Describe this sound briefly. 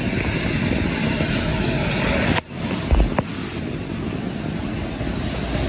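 A motor vehicle's engine and road noise, running continuously.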